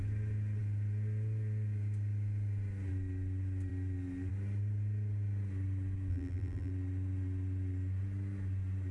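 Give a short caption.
Sports motorcycle engine revving with its rear wheel spinning in soft dirt. The revs are held high.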